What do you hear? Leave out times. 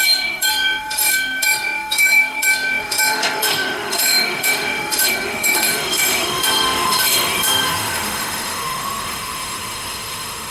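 Level-crossing warning bell of an AŽD 71 signal ringing in a steady, even rhythm of strikes.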